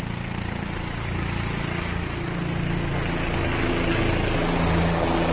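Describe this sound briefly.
An engine running steadily: a loud, low drone with a few steady tones that shift slightly in pitch.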